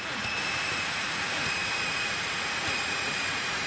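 Cessna 172's piston engine and propeller running steadily at taxi power, heard inside the cockpit. It swells up over the first half second and then holds steady, with a faint steady high whine over it.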